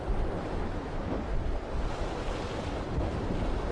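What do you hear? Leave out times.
Sea surf washing and breaking against the rocks below, with wind buffeting the microphone in a low rumble.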